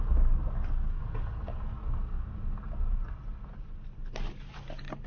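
Toyota Tacoma pickup driving slowly on a gravel road, heard from inside the cab: a low rumble of engine and tyres with scattered small knocks and rattles from the rough surface, and a cluster of sharper knocks about four seconds in. A rush of wind noise comes in near the end.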